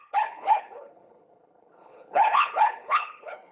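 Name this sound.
dog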